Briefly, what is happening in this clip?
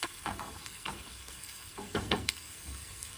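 Sliced new onions sizzling in olive oil in a small stainless-steel saucepan, with a wooden spatula stirring and scraping against the pan at irregular intervals. The salted onions are giving up their water as they sauté, cooked so they stay white rather than browning.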